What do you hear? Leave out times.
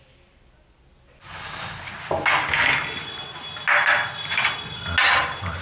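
Crockery being set down on a stone tabletop.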